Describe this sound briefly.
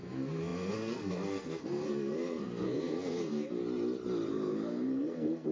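Dirt bike engine revving hard and unevenly, its pitch rising and falling again and again as the bike labours up a steep, loose dirt trail.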